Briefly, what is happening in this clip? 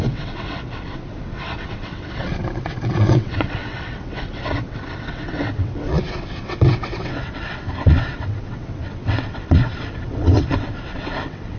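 A deck of playing cards being shuffled and handled on a felt table: stretches of cards riffling and sliding against each other, broken by several sharp taps as the deck is squared and set down.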